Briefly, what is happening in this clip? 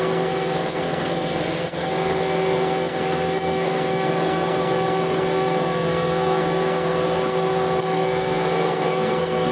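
Cat 289D3 compact track loader's diesel engine running steadily under working load, heard from inside the closed cab, with a steady whine over the engine drone.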